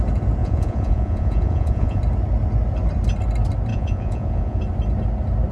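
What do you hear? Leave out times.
Semi-truck engine and road noise heard from inside the cab while driving.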